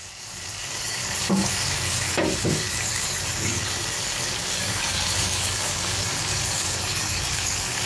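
Marinated chicken leg pieces sizzling in oil in a kadai over a very low flame: a steady frying hiss that builds over the first second or so and then holds. A few short knocks about two seconds in.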